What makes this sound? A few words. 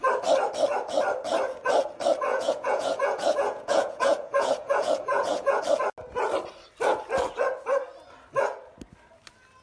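dog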